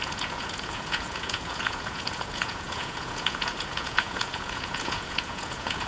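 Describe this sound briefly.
Steady underwater crackling of dense, fine clicks, recorded through a GoPro camera's waterproof housing resting on a kelp-covered seabed.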